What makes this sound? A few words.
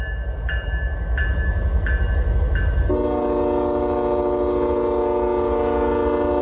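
train horn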